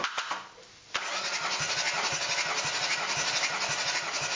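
Nissan V9X 3.0-litre V6 turbodiesel cranked over on its starter for a compression test: after a couple of clicks, a steady starter whir with an even, rapid pulsing of compression strokes begins suddenly about a second in. The cylinder under test reads 20 kg/cm², the same as the others, a sign of sound, even compression.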